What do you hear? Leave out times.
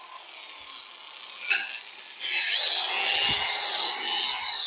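Corded electric drill with its bit grinding into a wooden slide rail, cutting recesses around the screw holes so the screw heads sit flush.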